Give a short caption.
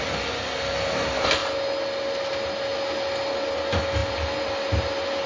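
Dyson DC25 Animal upright vacuum cleaner running steadily, its motor holding one steady whine. A few sharp knocks break in as the machine is bumped and moved across a wood floor.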